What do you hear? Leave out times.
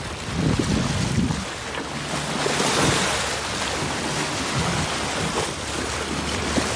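Sea water rushing and splashing along the hull of a moving sailboat, with wind buffeting the microphone.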